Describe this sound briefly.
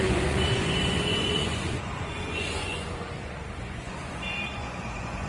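Heavy diesel trucks driving past one after another.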